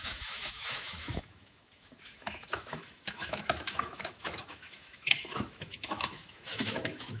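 A baby raccoon rummaging in a refrigerator: scattered rustles, taps and crinkles as it paws at food packages and shelves. A steady hiss cuts off about a second in.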